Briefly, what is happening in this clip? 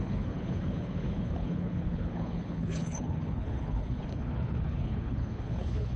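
Steady low rumble of distant road traffic, with a few faint, short high clicks and chirps scattered through it.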